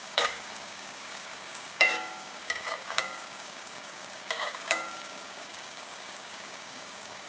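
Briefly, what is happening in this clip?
Teriyaki sauce sizzling around chicken thighs in a cast-iron skillet, with a metal spoon scraping and clinking against the pan as the sauce is spooned over the meat.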